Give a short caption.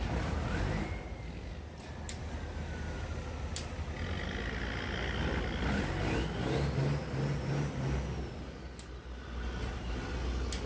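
Boat engine running steadily, with a strong low rumble and a few faint tones gliding up and down over it.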